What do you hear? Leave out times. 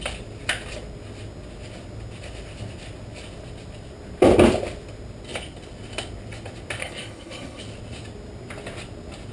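Scattered light clicks, scratches and rattles of hands rummaging through a bag of tools and parts.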